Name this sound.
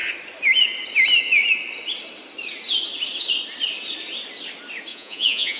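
bird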